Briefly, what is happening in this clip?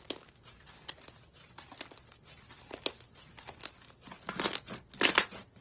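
Dark grey slime being stretched, squeezed and poked by hand, giving sticky crackles, pops and tearing sounds as irregular clicks.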